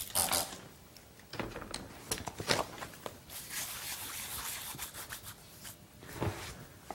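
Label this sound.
sandpaper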